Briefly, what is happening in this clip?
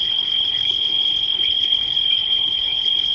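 Steady chorus of frogs and insects: a continuous high-pitched trill that holds one pitch throughout, with faint short chirps scattered beneath it.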